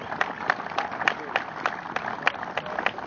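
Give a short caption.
Light, scattered applause from a small crowd.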